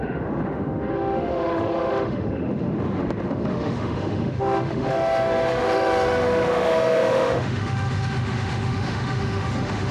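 Air horn of an approaching BNSF freight train's lead ES44DC diesel locomotive sounding a short blast, then a long blast of about three seconds. After that the locomotives' diesel engines rumble past with wheel clatter on the rails.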